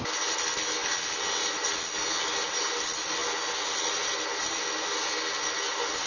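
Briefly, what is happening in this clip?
Sandpaper rubbing on a snakewood turning spinning on a wood lathe.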